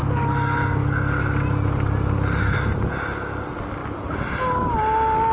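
A low, steady engine-like rumble that drops away about two and a half seconds in, with faint thin whining tones above it that come back near the end.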